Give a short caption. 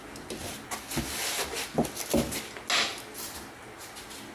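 Irregular handling noises at a workbench.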